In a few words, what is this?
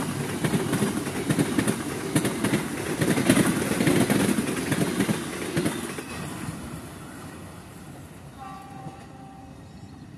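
train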